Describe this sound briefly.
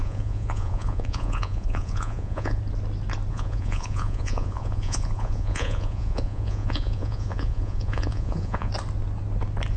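Close-miked biting and chewing of chewy dried baked sweet potato strips: many short, scattered wet mouth clicks and smacks, with a steady low electrical hum underneath.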